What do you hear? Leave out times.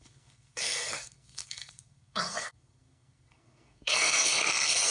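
A person making breathy, wheeze-like vocal noises without words.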